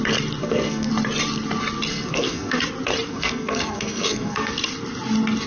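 Sliced onions, green chilli and ginger sizzling in hot oil in a clay pot while a wooden spatula stirs them, with frequent sharp knocks and scrapes of the spatula against the pot. The onions are being sautéed until soft.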